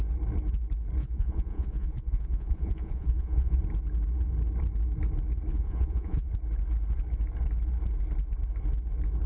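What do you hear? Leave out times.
Wind buffeting a GoPro Hero 3 action camera on a moving road bicycle: a loud, steady low rumble.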